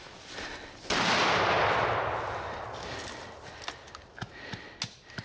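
A single close gunshot about half a second in, very loud and followed by a long echo fading over about two seconds, with brush crackling and footsteps through dry leaves around it.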